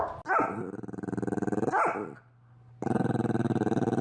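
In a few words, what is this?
dog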